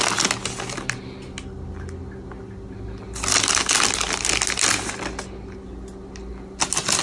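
Plastic bag of shredded cheese crinkling as it is tipped and shaken over the food, in three spells: at the start, around the middle, and near the end. A faint steady hum runs underneath.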